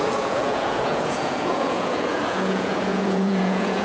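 A cello holding one low note that begins about two and a half seconds in and swells slightly before the end, over a steady background murmur.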